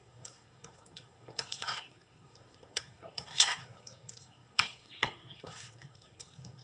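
Spoon stirring shrimp through a thick flour-and-egg batter in a ceramic bowl: faint irregular clicks and scrapes of the spoon on the bowl, with a few louder knocks about one and a half, three and a half and four and a half seconds in.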